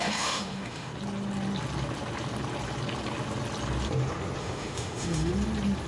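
Pieces of tofu deep-frying in a wok of hot oil, with a steady sizzling bubble. A short, loud crackle bursts out about half a second in.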